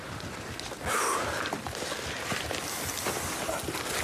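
A donkey snorts once, a short noisy blow through the nose about a second in, over low scuffling on the ground.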